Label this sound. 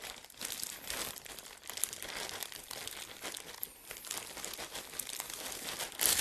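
plastic bag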